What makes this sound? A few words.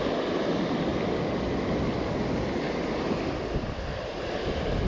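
ocean waves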